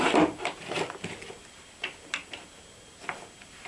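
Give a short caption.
Scattered clicks, snips and rustles of hand work on electrical wire with wire cutters.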